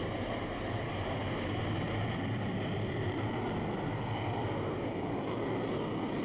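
Loud, steady jet engine noise from a General Dynamics F-16 Fighting Falcon flying a display close to an AH-64 Apache helicopter.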